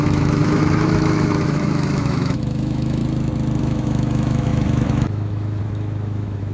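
A walk-behind gas lawn mower engine running steadily as the mower rolls away on its own. Its steady hum drops in level in two steps, about two and four and a half seconds in.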